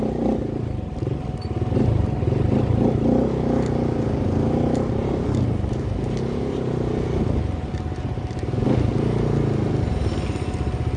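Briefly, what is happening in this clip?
CFMOTO 300SR motorcycle's single-cylinder engine running while riding, its revs rising and falling.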